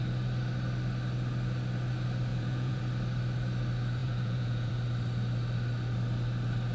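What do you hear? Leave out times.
Steady drone of a light high-wing airplane's piston engine and propeller in flight: a constant low hum with a haze of air noise over it.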